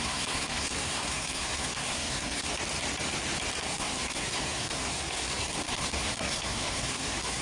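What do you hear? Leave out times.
Rain falling steadily: an even hiss with many small, sharp drop taps scattered through it.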